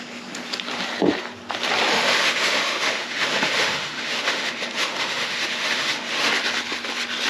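Paper towel rubbing and crinkling as a brass safe-lock part is wiped clean. A single sharp knock comes about a second in.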